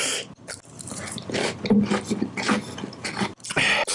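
Close-miked chewing and wet mouth noises, an irregular run of crunchy, crackly bursts, loudest at the start and again near the end.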